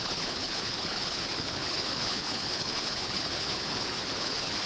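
Whitewater rapid: the steady rush of a river pouring over and around boulders.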